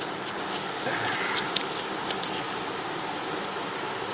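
Steady rush of a flowing river, with a few light clicks and rustles in the first two seconds or so as a caught fish is pushed into a mesh keep net.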